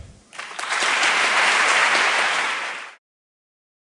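Audience applauding, starting about half a second in and holding steady, then cut off abruptly just after three seconds.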